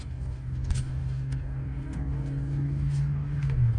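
A steady low engine-like hum that starts about a second in and rises slightly in pitch near the end, with a few faint clicks.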